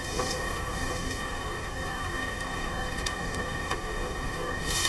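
Underwater pool ambience heard through a submerged camera: a steady hum with scattered sharp ticks, and two bursts of bubbling hiss, one near the start and one near the end, as divers' air bubbles pass.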